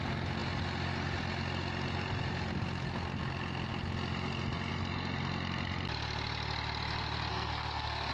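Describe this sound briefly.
Massey Ferguson 240 tractor's three-cylinder diesel engine running steadily under load while it drags a plank leveller through a flooded rice field.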